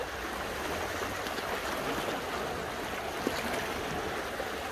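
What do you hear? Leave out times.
Sea waves washing against a rocky shore.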